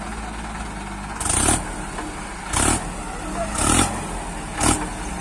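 Diesel engines of a Mahindra Arjun 555 DI tractor and a JCB 3DX backhoe running steadily under load as the mired tractor and its loaded trolley are pushed out of mud. About one and a half seconds in come four short, loud bursts of noise, roughly a second apart.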